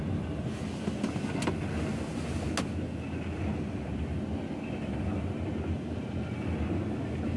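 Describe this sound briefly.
Double-stack container well cars of a freight train rolling past: a steady rumble of steel wheels on rail.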